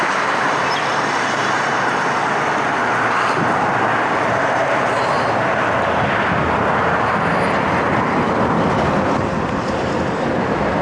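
Peterbilt 389 long-hood semi truck with a trailer driving slowly past, its diesel engine running under a steady noise of road traffic.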